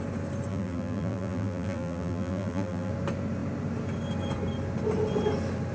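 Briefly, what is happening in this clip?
Komatsu hydraulic excavator's diesel engine running steadily as the machine holds and pulls a loaded truck out of a ditch.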